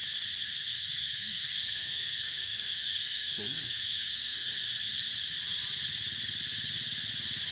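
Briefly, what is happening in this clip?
Steady, unbroken insect chorus, a high shrill hiss that holds at one level throughout.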